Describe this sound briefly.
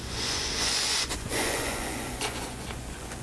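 Lego plastic pieces clicking as they are pressed and clipped onto a model: irregular sharp snaps.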